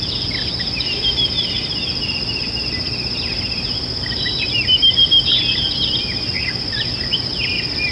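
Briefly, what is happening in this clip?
A steady high-pitched insect drone, with many short bird chirps and calls over it.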